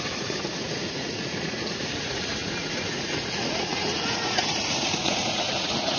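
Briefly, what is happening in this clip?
Waterfall pouring over a cliff edge.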